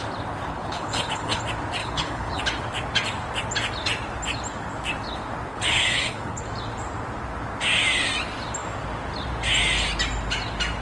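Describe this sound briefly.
Eastern gray squirrel barking.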